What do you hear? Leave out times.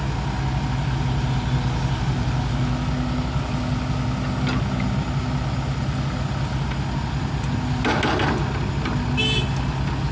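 Diesel dump truck idling steadily while an excavator loads it.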